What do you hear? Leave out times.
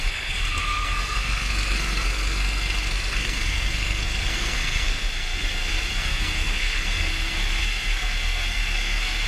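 Racing kart's engine running steadily on track, heard through a camera mounted on the kart, over a continuous deep rumble.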